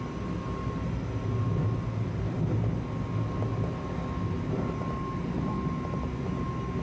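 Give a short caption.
Keio 8000 series electric train running at speed: its Hitachi GTO-VVVF inverter and traction motors give steady high tones over the rumble of the wheels on the rails.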